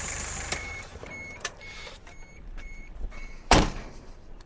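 Toyota Hiace 2.4 litre diesel running just after a start, its sound stopping with a click about a second in. A warning chime then beeps about three times a second, and a cab door is slammed shut near the end, the loudest sound.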